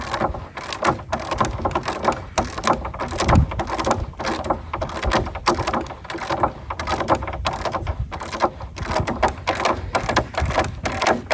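Irregular run of small metal clicks and rattles, several a second, as the nut on a wheelchair wheel's 5/8 axle bolt is tightened against its washers.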